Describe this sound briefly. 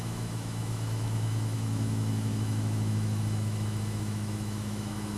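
Steady low hum of a mechanical wave driver shaking a stretched string, driven by a function generator at about 189 Hz in a standing-wave demonstration.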